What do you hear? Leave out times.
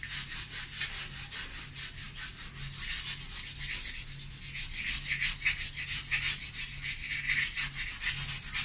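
A chalk pastel or charcoal stick scratching over a drawing board in quick, short hatching strokes, in three bursts with short pauses between them.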